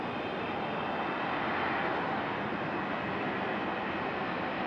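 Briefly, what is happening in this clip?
Jet engines of a twin-engine business jet on final approach, heard as a steady rushing noise with a faint high whine.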